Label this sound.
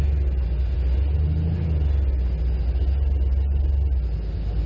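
vehicle engine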